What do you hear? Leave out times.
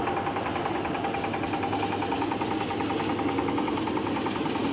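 Single-cylinder diesel engine running steadily under load, driving a peanut stripping machine.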